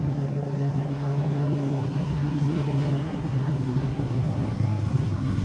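An engine running steadily, a low hum.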